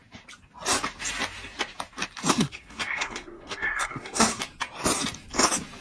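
Close-miked eating: repeated chewing and slurping noises. A little past the middle, a pet animal gives two short whining calls.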